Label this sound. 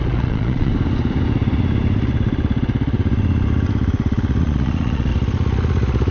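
dirt bike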